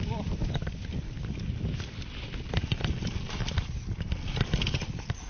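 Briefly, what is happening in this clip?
Mountain bike ridden fast down a rough dirt trail, heard from a camera on the bike: wind buffeting the microphone in a constant low rumble, with frequent clattering knocks as the bike runs over bumps and roots.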